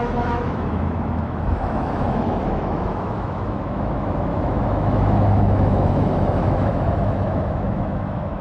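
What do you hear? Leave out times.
Trucks and cars passing on a road with a steady traffic rumble, and a truck's air horn sounding about six short blasts, followed soon after by a few more.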